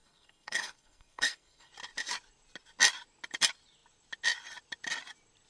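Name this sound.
knife scraping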